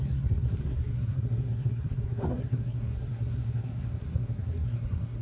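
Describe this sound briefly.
A steady low motor hum, like an engine running.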